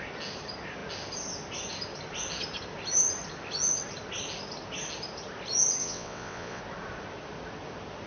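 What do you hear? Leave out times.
A small songbird calling over and over in short, high chirps that each drop in pitch.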